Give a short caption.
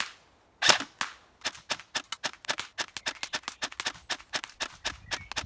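Airsoft electric rifles (a KWA ERG and a Tokyo Marui Mk18 MOD.1) firing semi-automatic shots.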